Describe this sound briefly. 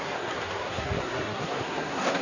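Steady rush of muddy stream water pouring out of a concrete culvert pipe and churning into the pool below.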